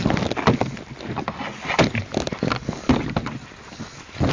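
A run of irregular knocks and clatters, close by, with no steady pattern.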